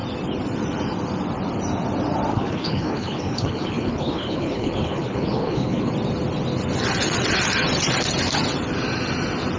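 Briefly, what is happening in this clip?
Steady outdoor lakeside background noise.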